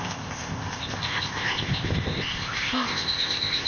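Wind rumbling on the microphone with scattered high chirps. About three seconds in, a fast run of short, high peeps begins, about eight a second, from ducklings in the water.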